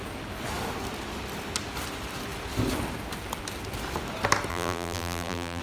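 Plastic lamp holders and cable of a festoon light string knocking and rustling as they are handled, a few sharp clicks with the loudest cluster about two thirds of the way in, over a steady background hum.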